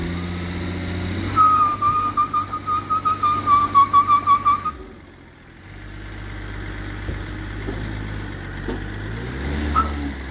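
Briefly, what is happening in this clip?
Range Rover P38 2.5 DSE's turbo-diesel straight-six running under load as it pulls on a tow strap.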